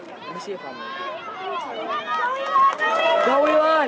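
Spectators shouting and cheering during a play, many voices overlapping and growing louder toward the end.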